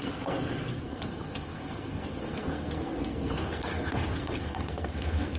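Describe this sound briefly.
Hermle mantel clock ticking steadily.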